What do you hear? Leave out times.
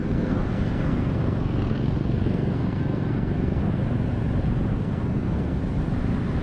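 Steady traffic noise from moving along a waterlogged road among motorcycles: motorcycle engines running and tyres going through shallow standing water.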